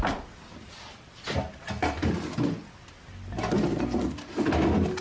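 A refrigerator door opening and shutting, with a series of separate knocks and clunks as plastic food containers are handled.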